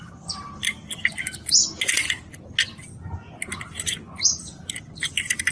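Multimeter test probes tapping and scraping on the solder joints and parts of a TV power supply board: a quick, irregular series of sharp little clicks. A few short high chirps are heard among them.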